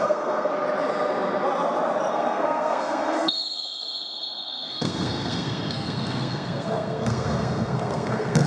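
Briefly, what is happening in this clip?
Futsal ball being kicked and bouncing on a wooden sports-hall floor, the thuds echoing in the large hall, with players shouting over the play.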